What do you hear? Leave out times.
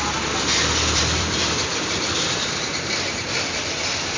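Intercity coach's diesel engine running close by.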